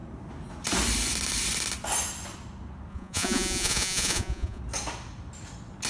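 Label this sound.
pneumatic actuator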